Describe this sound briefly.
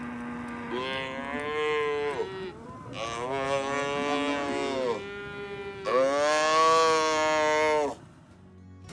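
A calf bawling in several long calls while it is heel-roped and pinned on the ground for branding.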